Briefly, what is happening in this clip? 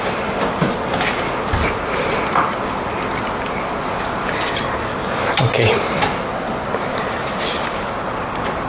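Steel spanners and an Allen key clinking against each other and against the brake caliper as a tight 7mm hex caliper bolt is worked loose.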